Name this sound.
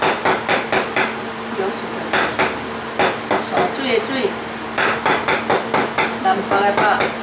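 wooden stylus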